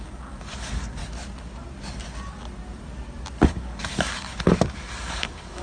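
Handling sounds of a knit sock sneaker with a rubber sole being turned over and set down on a wooden floor: two sharp knocks a second apart about three and a half seconds in, a smaller one after, with faint rustling between.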